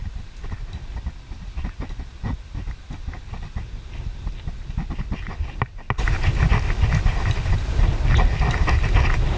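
Bicycle ride: wind rumbling on the handlebar camera's microphone, with short rattles and knocks from the bike over cracked pavement. About six seconds in it cuts suddenly to a louder, denser rush of wind.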